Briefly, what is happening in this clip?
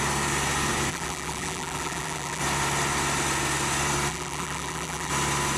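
Ford 7740SL tractor's 5.0 L four-cylinder diesel engine running steadily at low speed as the tractor drives and turns.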